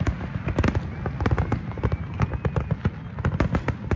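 Big fireworks display: a rapid, continuous barrage of bangs and crackles, many per second, over a steady low rumble.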